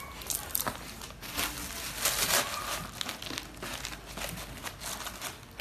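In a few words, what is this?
paper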